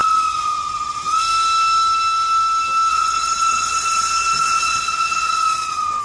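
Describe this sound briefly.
Steam locomotive No. 824 hissing steam steadily.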